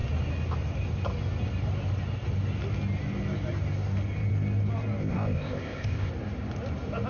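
Low, steady rumble of a car engine running close by, a little louder about halfway through, with people talking faintly in the background.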